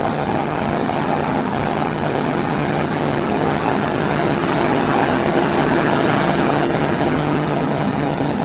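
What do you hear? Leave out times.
EH500 electric locomotive hauling a container freight train as it approaches, its running rumble of wheels on rail growing steadily louder.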